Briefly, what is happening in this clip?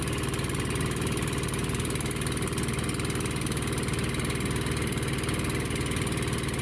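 Boat engine running steadily with an even drone.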